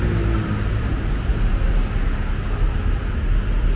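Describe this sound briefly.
City street traffic: cars driving through an intersection and passing close by, their engines and tyres over a steady low rumble. Two vehicles pass louder.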